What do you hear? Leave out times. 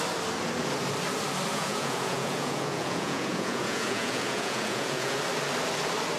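A pack of IMCA Modified dirt-track race cars at speed, their V8 engines running loud and steady, several engines layered over one another.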